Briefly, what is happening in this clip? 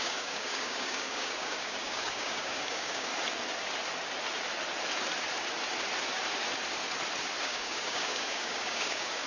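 O scale toy electric trains running on tin-plate track close by: a steady clatter of metal wheels and motors.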